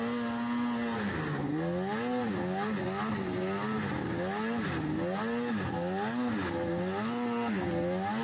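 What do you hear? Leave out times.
Snowmobile engine running hard under load, its pitch held level for stretches and, in between, rising and falling quickly over and over as the throttle is worked. A steady rush of track and wind noise runs beneath it.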